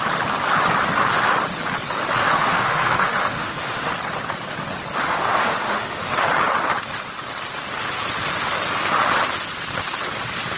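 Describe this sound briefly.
Wind buffeting the microphone in uneven gusts over the rush of a swollen, muddy river in flood.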